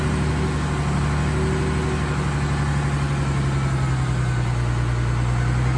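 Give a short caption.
Heavy diesel engine of earthmoving machinery running steadily under load.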